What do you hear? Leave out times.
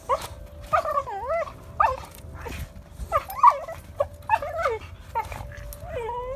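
A dog whining and yipping over and over in short, high cries that bend up and down in pitch, while playing with a cat.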